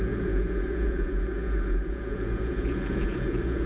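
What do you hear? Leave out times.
Four-wheel drive driving along beach sand at a steady pace: a loud, continuous low rumble of engine and tyres.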